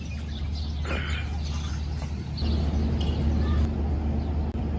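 Steady low outdoor rumble, growing louder about two and a half seconds in, with a few faint high chirps.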